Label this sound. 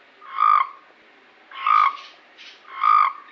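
frog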